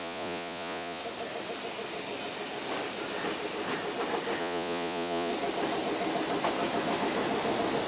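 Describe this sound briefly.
Diesel power set (multiple unit) approaching slowly through station pointwork and drawing alongside, its engine running over a hiss and the sound of wheels on rail.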